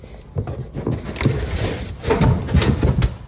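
Rustling and knocking of loose items being handled and pulled out of a hatchback's boot, starting about half a second in.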